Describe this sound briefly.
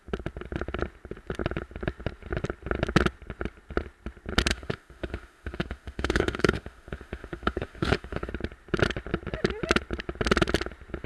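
A dog-drawn cart and its handlebar-mounted camera rattling and knocking without pause as the cart runs fast over a rough dirt trail, over a heavy low rumble.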